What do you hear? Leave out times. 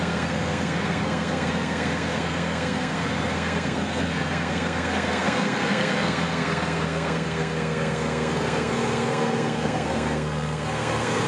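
CAP 10 aerobatic plane's Lycoming four-cylinder engine and propeller running steadily at power.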